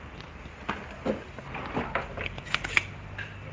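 Soldering tools picked up and handled on a workbench: a scatter of light knocks and clicks, the sharpest cluster about two and a half seconds in, as a desoldering pump is taken up.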